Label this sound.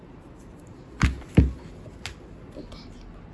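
handling noise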